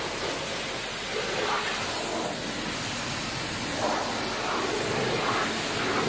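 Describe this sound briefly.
High-pressure spray wand at a self-serve car wash blasting water onto a car's body panels and wheel.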